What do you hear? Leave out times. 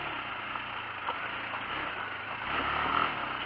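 Adventure motorcycle engine running on a gravel trail, rising and falling in pitch as the throttle opens and closes, with wind noise on the microphone. Several short, louder blasts come through.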